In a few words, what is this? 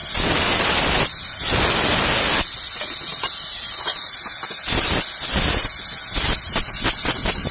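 angle grinder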